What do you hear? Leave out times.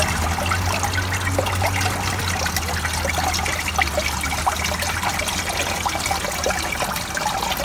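Spent black walnut dye bath being drained off dyed wool: dark liquid pouring from a black enamel pot through a metal colander into a plastic bucket, a steady splashing stream that begins abruptly and keeps on.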